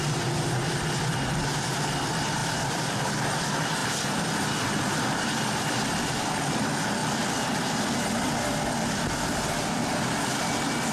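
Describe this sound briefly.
Kawasaki C-2 military transport's two General Electric CF6 turbofan engines running as the aircraft taxis.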